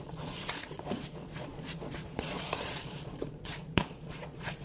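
Metal spoon stirring a mixture of chopped prawns and flour in a bowl, with irregular clicks and scrapes of the spoon against the bowl.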